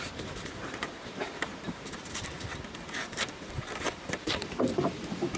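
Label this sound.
wooden poles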